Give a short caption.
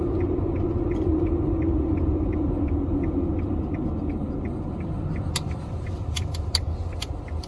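Road noise inside a moving car's cabin: a steady low rumble of engine and tyres.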